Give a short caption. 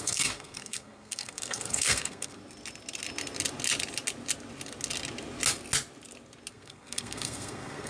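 Irregular small clicks, taps and plastic crinkling from hands working on an opened Realme C12 smartphone: flex cable connectors being undone and a clear plastic film being handled.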